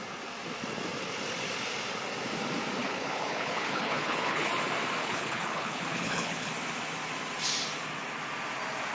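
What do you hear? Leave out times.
City transit buses pulling out and driving past, engines running under acceleration.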